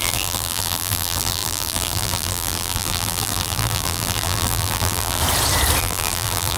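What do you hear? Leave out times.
Pork sirloin steaks brushed with bacon mayonnaise sizzling in a cast-iron skillet, a dense, steady crackle, over a low rumble underneath.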